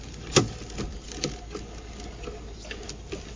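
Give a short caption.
Scattered sharp clicks and knocks over a steady low hum as a drain inspection camera's push rod is fed up the sewer pipe. About five louder knocks stand out among smaller ticks.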